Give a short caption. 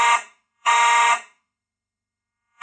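Simplex horn strobes on a fire alarm panel's notification circuits sounding the temporal-3 evacuation signal.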